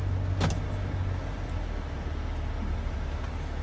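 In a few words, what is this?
truck engine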